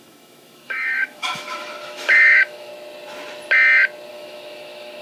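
NOAA Weather Radio's SAME end-of-message data bursts: three short two-tone warbling bursts about a second and a half apart, signalling the end of the alert broadcast.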